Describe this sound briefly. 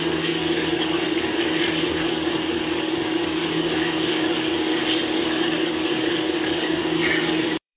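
A buffalo being milked by hand into a steel pot: milk streams hissing into the frothy milk already in the pot, over a steady low electrical hum.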